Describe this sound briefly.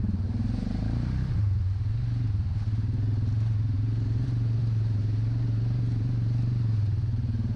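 ATV engine running steadily while the quad is ridden along.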